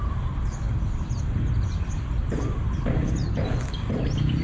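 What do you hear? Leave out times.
Small birds chirping over a steady low rumble.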